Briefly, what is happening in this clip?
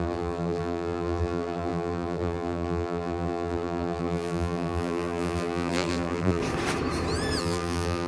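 A cat purring, a steady low rumble from the mother cat as her two-week-old kittens nurse.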